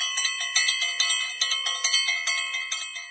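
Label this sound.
bell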